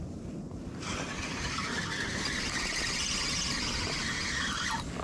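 Daiwa Certate 2500 spinning reel being cranked to retrieve braided line: a steady whirring hiss that starts about a second in and breaks off near the end.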